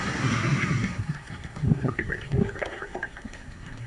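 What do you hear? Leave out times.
A scuba diver breathing underwater through a regulator.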